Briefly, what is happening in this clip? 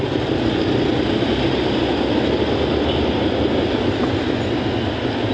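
Steady traffic noise heard from a motorcycle riding in congested stop-and-go traffic: the bike's engine and the surrounding cars and motorbikes, with no single event standing out.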